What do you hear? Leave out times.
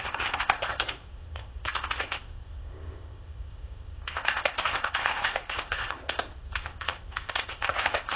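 Typing on a computer keyboard in quick runs of keystrokes broken by short pauses, over a steady low hum.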